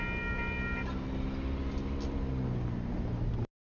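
A Union Pacific freight train going away along the rails: a train horn holds a steady chord and stops abruptly about a second in, over the train's continuous low rumble. The sound cuts off suddenly near the end.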